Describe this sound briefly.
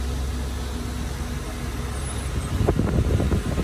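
Heavy diesel earthmoving machinery running steadily.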